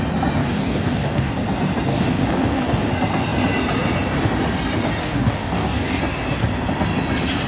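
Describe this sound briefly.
A freight train of empty double-stack intermodal well cars rolls past at speed, giving a steady loud rumble of wheels on rail with rattling cars.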